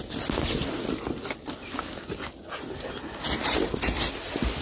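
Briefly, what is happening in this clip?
Scattered crunching steps in packed snow.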